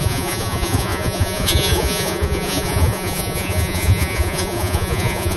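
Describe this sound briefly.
A metal spatula scraping and tapping on a hot iron dosa griddle as a crisp rava dosa is loosened and folded, with faint sizzling. A few sharp metal clinks stand out.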